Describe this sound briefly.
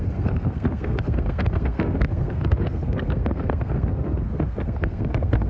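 Wind buffeting the microphone at the side window of a moving truck, with low road rumble underneath.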